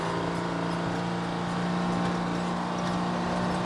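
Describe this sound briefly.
Detroit Diesel two-stroke diesel engine of a White 4000 semi truck, heard from inside the cab as the truck drives off.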